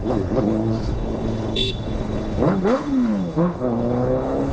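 Honda CBR600RR's inline four-cylinder engine with a Yoshimura exhaust, revving hard under way: its pitch climbs, drops sharply and climbs again a couple of times as the revs rise and fall. A brief high beep sounds about two seconds in.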